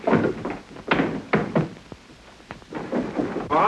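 Footsteps coming down a wooden staircase in a few separate heavy steps, then a short voice near the end.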